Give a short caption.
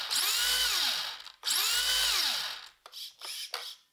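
Electric motor of a Losi XXX-S RC touring car, wheels off the ground, revved in several quick throttle blips, each a whine that rises and falls in pitch.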